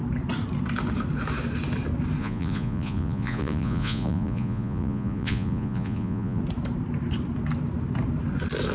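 Boiled crawfish being eaten close to the microphone: shells cracking and snapping, with sucking and chewing sounds in short irregular bursts. A longer, louder slurp comes about eight and a half seconds in.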